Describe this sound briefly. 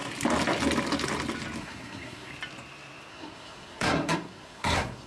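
Stainless steel pot and colander clanking in a sink as the hot water and blanched almonds are drained off.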